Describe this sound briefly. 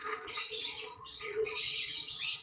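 Hands scooping and pressing loose potting mix around a plant stem in a plastic pot: dry, gritty rustling scrapes in several short bursts.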